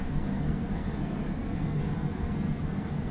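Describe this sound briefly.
Steady low cabin rumble inside a Boeing 787-8 airliner on the ground after landing, with a faint steady hum above it.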